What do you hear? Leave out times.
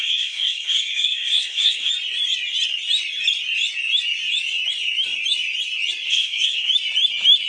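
Many ducklings peeping at once, a dense high-pitched chorus of rapid overlapping chirps.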